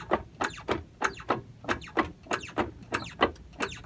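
Dake press being worked by hand, bearing down on a bent threaded rod to straighten it. It gives short, sharp clicks and squeaks that come in pairs about every 0.6 s, one pair per stroke.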